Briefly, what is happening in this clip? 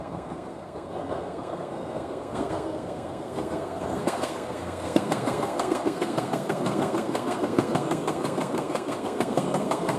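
JR East E257 series limited express electric train passing close by, its wheels clattering rapidly over rail joints and points.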